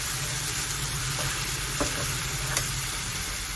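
Ginger-garlic paste sizzling steadily in hot oil, being fried to cook off its raw smell, while a wooden spatula stirs it and taps the pan a few times.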